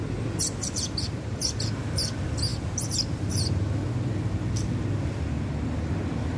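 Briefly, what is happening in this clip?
Steady low rumble of vehicles. Over it, a small bird chirps in short high notes.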